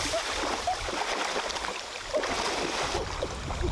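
Continuous splashing and sloshing of shallow muddy water as a person wades through it.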